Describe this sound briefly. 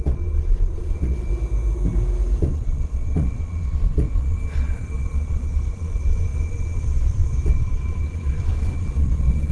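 Horror film soundtrack: a low rumbling drone that slowly swells louder, under thin sustained high tones.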